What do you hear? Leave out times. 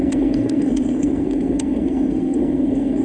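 Class 37 diesel locomotive's English Electric V12 engine working steadily as it hauls the train away, a low, evenly pulsing drone.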